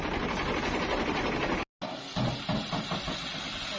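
Farm engine running steadily. About two seconds in the sound cuts out for a moment, then there are a few sharp knocks and the engine runs on a little quieter.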